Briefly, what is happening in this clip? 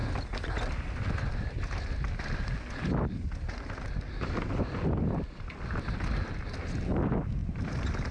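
Mountain bike descending rocky singletrack: tyres rolling over loose stone and dirt, the bike rattling and knocking over rocks. Wind is buffeting the action camera's microphone, making a steady low rumble.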